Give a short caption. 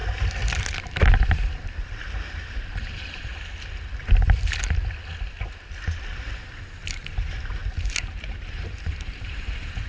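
Sea kayak being paddled through choppy, breaking waves in strong wind: a steady low wind rumble on the microphone over sloshing water, broken by a handful of sharp, loud splashes as waves slap the boat and spray hits the camera.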